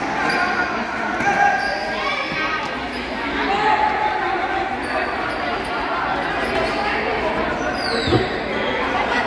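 Futsal ball being kicked and bouncing on a gym court, under voices calling out across a reverberant sports hall. One sharp kick stands out near the end.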